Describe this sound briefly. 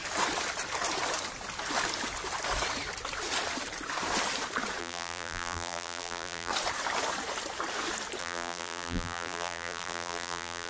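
Bicycle wheels churning through knee-deep floodwater on a road, a steady swishing and sloshing that surges in quick regular pulses.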